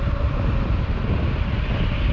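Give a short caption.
Wind rushing over the microphone as a mountain bike rolls fast downhill on asphalt.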